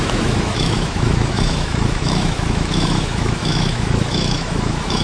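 Domestic cat purring close to the microphone, a steady rumble that swells and fades with each breath, about every three-quarters of a second.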